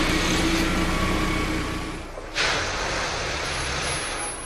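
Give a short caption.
Plasser & Theurer 09-4X E³ track-tamping machine working on the line: steady machinery running with a low hum over hissing noise.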